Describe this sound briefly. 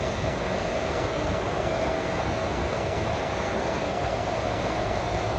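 Electric commuter train (elektrichka) running at speed, heard from inside the carriage: a steady rush and rumble of wheels on rail.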